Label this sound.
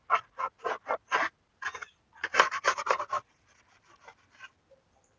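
scuff pad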